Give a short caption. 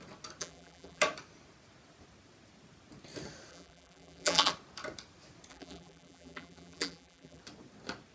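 Irregular small clicks and light knocks of plastic Lego pieces being handled and pressed together.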